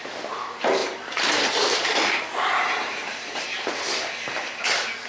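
A brush working resin into fibreglass cloth: a few short, rough swishes, the loudest group between about one and two seconds in.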